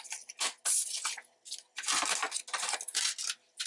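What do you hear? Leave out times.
Sliding paper trimmer cutting a strip of patterned paper, with the paper being handled: a string of short scraping and rustling sounds.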